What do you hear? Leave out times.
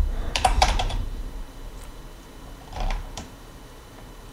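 Computer keyboard keys tapped as shortcuts.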